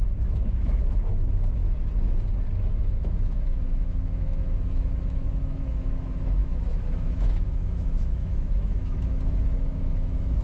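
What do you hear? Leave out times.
Caterpillar 335 excavator's diesel engine running under load, with scattered sharp knocks and clanks.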